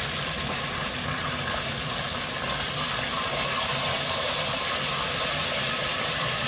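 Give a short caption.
Chicken pieces deep-frying in hot oil in a pot, a loud steady sizzle, over the hum of a kitchen range hood fan on high.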